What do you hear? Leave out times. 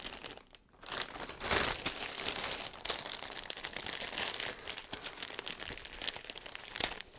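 Grey plastic mailer bag crinkling and rustling as it is pulled at by hand to tear it open.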